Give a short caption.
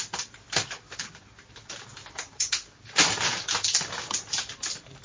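Dogs panting in irregular bursts, with a faint voice at times.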